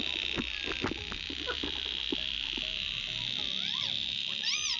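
Tin pop-pop (otok-otok) toy boat running in a basin of water, its candle-heated boiler putting in a fast, even pulsing. A few sharp knocks sound in the first second, and short rising-and-falling chirps come near the end.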